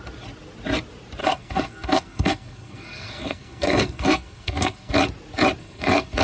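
Spatula scraping structure paste across a plastic stencil on paper: a run of short, quick scraping strokes in small groups, with a brief pause in the middle.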